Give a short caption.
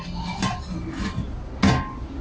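Metal clanks from an empty steel gas cylinder being handled, its cut top section knocking against the body.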